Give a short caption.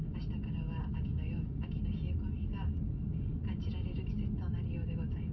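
Jet airliner cabin noise while taxiing after landing: a steady low rumble of the engines and cabin air.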